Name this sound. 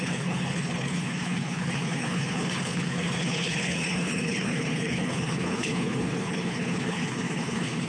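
road traffic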